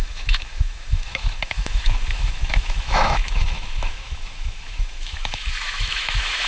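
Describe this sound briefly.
Mountain bike riding heard through an action camera's microphone: a continuous low rumble of wind and jolts buffeting the mic, with scattered knocks from the bike over the rough trail.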